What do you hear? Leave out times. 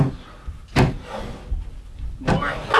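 Several separate wooden knocks and bumps as a lumber roof truss is shifted and pushed into place on top of the framed walls.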